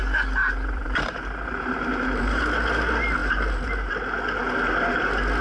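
Zetor 7340 tractor's four-cylinder diesel engine running while driving, heard from inside the cab as a steady drone. A sharp clack comes about half a second in, and the engine sound briefly dips after it.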